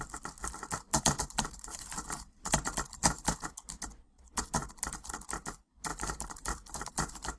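Keys typing: quick runs of sharp clicks in bursts, with brief pauses between them about every second and a half.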